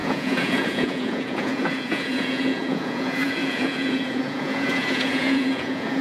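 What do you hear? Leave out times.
Empty CSX coal hopper cars rolling past close by: a steady, loud rumble and rattle of steel wheels on the rails, with a regular, repeating clatter as the wheel sets pass.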